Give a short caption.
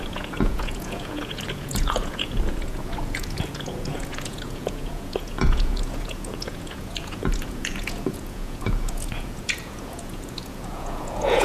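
Close-miked chewing of soft, curry-soaked food, with many small wet mouth clicks and lip smacks.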